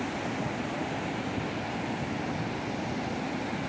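A river in flood, thick with mud, rushing past steadily and loudly.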